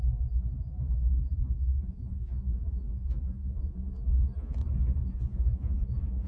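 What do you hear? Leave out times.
A gondola cabin riding the cable lift gives a steady low rumble, with scattered light clicks and rattles.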